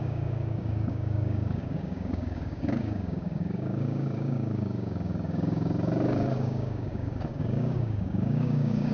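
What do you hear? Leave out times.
Kawasaki Z650's parallel-twin engine through a Leo Vince EVO carbon exhaust, ridden through bends. The revs rise and fall over and over as the rider accelerates out of curves and rolls off, shifting down a gear along the way.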